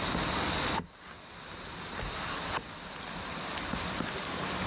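Chopping blows of a blade splitting a felled areca palm trunk lengthwise: three sharp strikes about two seconds apart, with a few lighter knocks between, over a steady rushing noise.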